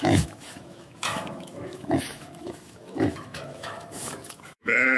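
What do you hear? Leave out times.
Domestic pig grunting.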